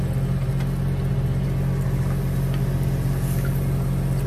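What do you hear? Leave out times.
Marinated chicken pieces and their marinade sizzling in a hot nonstick frying pan on a gas stove, over a steady low hum.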